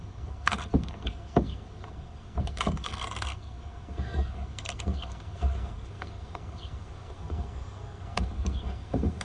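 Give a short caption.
Scattered small clicks and taps of a little flathead screwdriver prying at the old, brittle plastic of a GM truck instrument cluster, working the gauges loose from their seats.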